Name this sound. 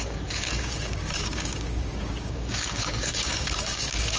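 rustling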